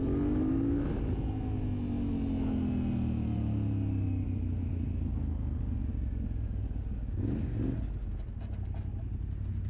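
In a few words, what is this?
ATV engine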